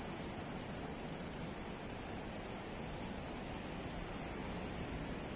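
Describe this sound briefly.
Insects droning steadily in an unbroken high-pitched hum.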